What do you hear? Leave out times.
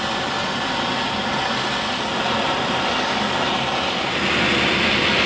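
Handheld propane torch burning with a steady hiss as its flame scorches birch wood.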